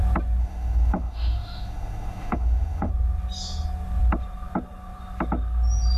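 Computer mouse clicking about eight times at uneven intervals, two clicks in quick succession near the end, over a steady low hum.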